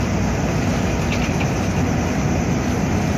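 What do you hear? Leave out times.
Steady engine rumble with a rushing wind-and-water noise, heard from the deck of a ship under way.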